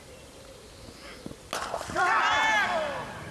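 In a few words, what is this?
cricket bat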